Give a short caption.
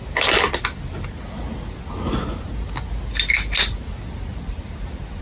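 Small steel lathe accessories (a three-jaw chuck and a center) being handled and set down on a tabletop: a few separate sharp metal clicks and clinks, with soft handling noise between them.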